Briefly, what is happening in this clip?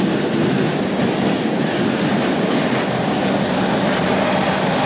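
TTC Line 2 subway train (Bombardier T1 car) running through the tunnel, heard inside the car: a steady rumble of wheels on rail.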